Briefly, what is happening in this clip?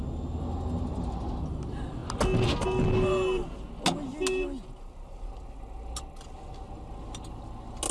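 Dashcam audio from inside a moving car: steady engine and road rumble.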